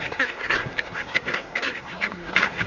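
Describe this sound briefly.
A crowded flock of mallards quacking over one another, many short calls overlapping, as they jostle to be hand-fed.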